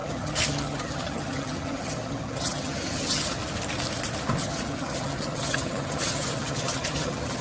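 Dry leaf litter crunching and rustling under footsteps, in irregular crackles about once a second, over a steady low rumbling background.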